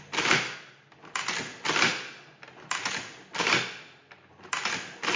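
Antique Burroughs Class 3 adding machine mechanism clattering as its crank handle is pulled and let go over and over. There are about four cycles, each a pair of clacks about half a second apart. The handle springs back fast on release, which the owner takes as a sign that the handle's oil dashpot damper may have lost its damping.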